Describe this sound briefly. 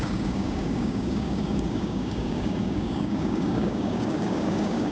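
Cabin noise of a Boeing 737-800 on final approach: the steady drone of its CFM56 jet engines and airflow, heard from a seat beside the wing.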